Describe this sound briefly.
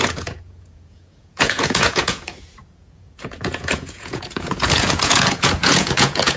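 Frozen blueberries tipped from a bag into a plastic blender cup, rattling in as a fast patter of small hard clicks in three spells with two short pauses between.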